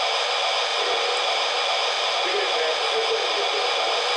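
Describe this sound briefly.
Steady hissing turbine sound played through the small speaker of a Lionel PRR S2 steam turbine model locomotive standing with its smoke units running.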